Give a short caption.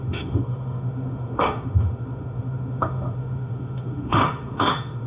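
Dishes and cutlery being handled on a countertop: a few scattered clinks and knocks.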